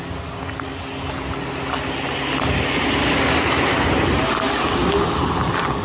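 A van passes on the road alongside: its engine and tyre noise swells over a couple of seconds, peaks about halfway through, then fades as it drives on. Light footsteps crunch on a gravel path throughout.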